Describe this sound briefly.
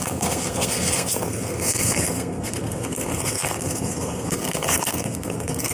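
Clear tape being peeled off a cardboard product tag and the card handled.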